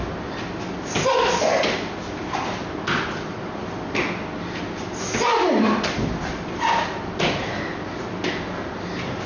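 A woman's short, breathy vocal exhales, each falling in pitch, about every four seconds as she does burpees. Soft taps and a low thud of hands and feet landing on the exercise mat come between them.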